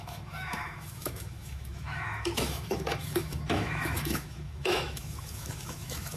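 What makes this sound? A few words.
monkey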